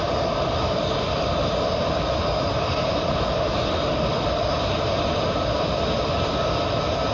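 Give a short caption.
Jet engines of two parked F-35s, each a Pratt & Whitney F135 turbofan, running steadily on the ground after start-up. A loud, even whine and rush with no change in pitch.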